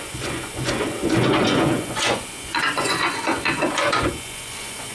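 A 6 mm tap in a hand-turned drill press chuck cutting a thread into a steel square tube and backing out again: quiet scraping creaks with several sharp clicks. It stops a little over four seconds in.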